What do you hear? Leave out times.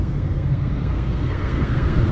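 City street traffic.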